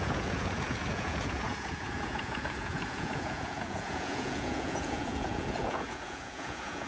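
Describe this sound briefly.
Heavy diesel machinery working: a crawler bulldozer's engine running steadily under load, with the clatter of its steel tracks.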